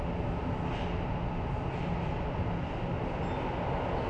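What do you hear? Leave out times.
Tokyo Metro Marunouchi Line subway train running, heard from inside the car: a steady rumble of wheels on rail with a faint whine and a few light clicks here and there.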